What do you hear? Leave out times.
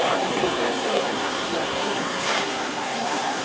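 Tobu 100 Series Spacia electric limited express arriving and braking to a stop: its traction motors whine in several pitches that glide and fall as it slows. A brief squeal and clicks come as it halts.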